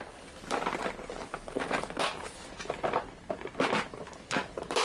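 Clear plastic compartment storage box being handled: irregular plastic clicks and knocks, with some light rustling between them.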